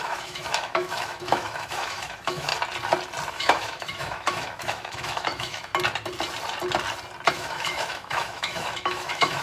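Wooden spoon stirring roasted cashews in olive oil in a stainless steel skillet: a continuous, irregular run of scrapes against the pan and clicks of nuts knocking together.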